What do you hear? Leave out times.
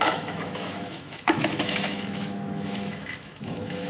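Metal spoon clinking against a pan as spices are tipped in, several sharp clinks.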